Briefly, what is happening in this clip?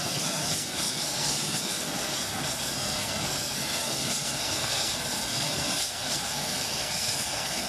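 Aircraft engine running steadily, a continuous engine noise with a low hum.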